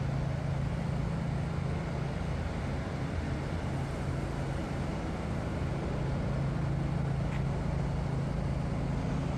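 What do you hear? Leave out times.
Downtown road traffic.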